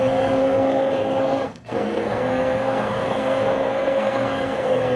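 Handheld immersion blender running on its low setting in a pot of soup, a steady motor hum with the blades churning the liquid. It cuts out briefly about two seconds in and then starts again.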